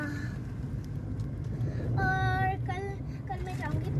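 Steady low rumble of a moving car heard from inside the cabin. A girl's voice comes over it briefly at the start and again near the end, with one held sung note about two seconds in.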